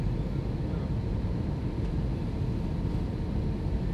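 Steady cabin noise inside an Airbus A321-231 on descent: a low rumble of its IAE V2500 jet engines and rushing airflow heard from a window seat, with a faint steady tone above it.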